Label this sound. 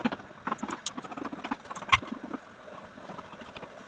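potato peeling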